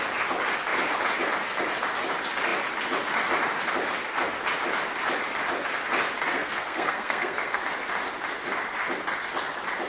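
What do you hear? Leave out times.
Audience applause.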